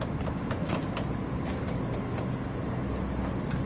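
Oil-fired, Japanese-built steam locomotive in steam, giving a steady low rumble and hiss with scattered light clicks.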